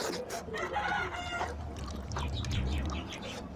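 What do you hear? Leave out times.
Wet clicks and squelches of fingers tearing apart a curried goat head.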